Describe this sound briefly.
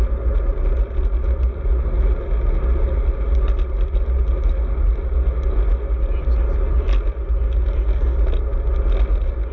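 Wind buffeting the microphone of a handlebar-mounted GoPro on a moving road bike: a loud, steady low rumble.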